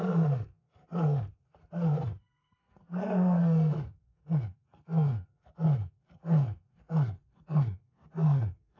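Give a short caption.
Male African lion roaring: a few short calls.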